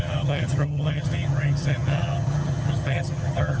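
A man talking over a steady low rumble of race car engines running at the track.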